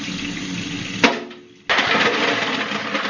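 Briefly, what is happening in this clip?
Water running hard from a kitchen faucet's pull-down sprayer into the sink.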